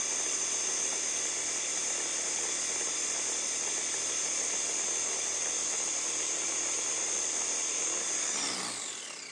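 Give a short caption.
Two knocks as the motor head of a Ninja food chopper is set on its bowl.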